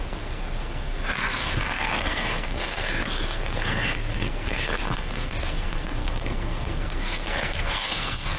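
Pages of a photo book being turned by hand, the paper rustling, loudest about one and a half seconds in and again near the end.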